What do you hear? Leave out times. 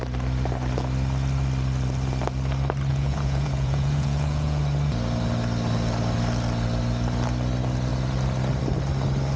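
Daihatsu Hijet kei truck's supercharged 660cc engine running steadily under way.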